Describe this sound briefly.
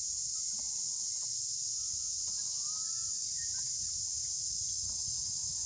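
An infant long-tailed macaque giving short calls that rise and fall, several times, over a steady high-pitched drone of insects.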